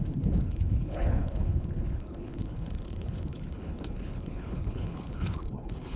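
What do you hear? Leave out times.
Akuma RCX 3000 spinning reel being wound under load while a hooked fish is played on a bent rod: a mechanical whirring and clicking from the reel.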